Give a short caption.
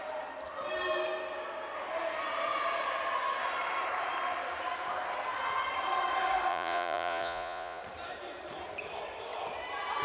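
A basketball being dribbled on a hardwood court in a large sports hall, the bounces echoing under voices.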